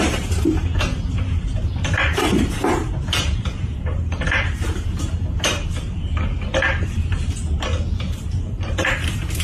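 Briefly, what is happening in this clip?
Hydraulic floor jack being pumped by its long handle: a series of irregular metallic clicks and clanks over a low steady hum.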